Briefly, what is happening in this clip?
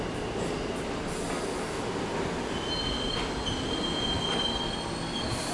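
New York City subway train rolling slowly through the station and braking to a stop: a steady rumble with the wheels clicking over rail joints.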